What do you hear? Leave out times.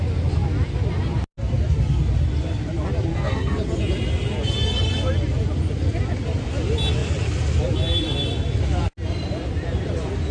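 Babble of a large seated crowd on a street, over a steady low rumble of traffic.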